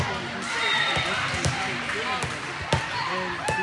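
Busy volleyball hall: many overlapping voices calling and chattering, with frequent sharp smacks of volleyballs being hit and bouncing on the courts, the loudest about three seconds in.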